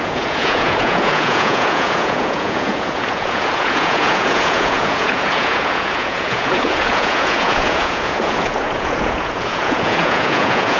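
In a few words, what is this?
waves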